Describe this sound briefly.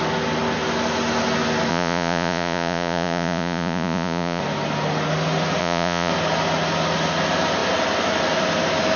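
Diesel engine of heavy construction machinery running steadily with a continuous drone.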